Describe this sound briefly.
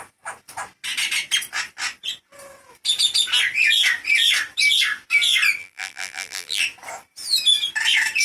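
Common myna (jalak nias) singing loudly.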